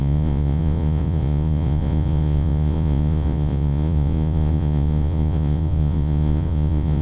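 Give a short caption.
Passenger aircraft cabin noise in flight: the steady, loud din of the engines and rushing air, deep-heavy, with a few faint constant hums on top.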